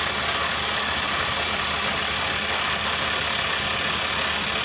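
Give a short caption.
Montabert HC20 hydraulic drifter on an excavator-mounted rock drill hammering steadily into rock while drilling a blast hole: a loud, rapid, continuous percussion that holds the same level throughout.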